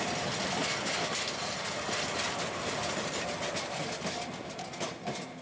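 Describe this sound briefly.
Steam locomotive working a train.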